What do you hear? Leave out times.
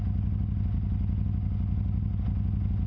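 Can-Am's engine idling steadily.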